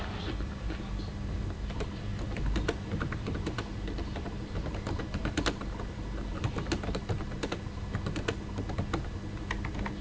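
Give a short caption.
Typing on a computer keyboard: quick, irregular key clicks, with a faint steady hum underneath.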